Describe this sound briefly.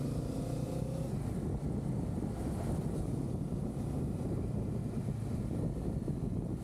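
Kawasaki Z650 parallel-twin engine running steadily while the motorcycle is ridden.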